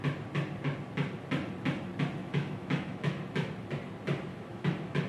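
Pen or crayon strokes on paper, colouring in a drawing with quick, even back-and-forth scratches at about three strokes a second.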